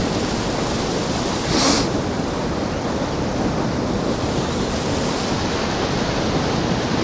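Wind buffeting the camera microphone: a loud, steady, even rushing noise, with a brief higher hiss about one and a half seconds in.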